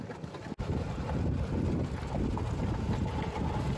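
Wind buffeting the microphone over the running noise of a moving golf cart. The sound cuts out for an instant about half a second in and comes back louder.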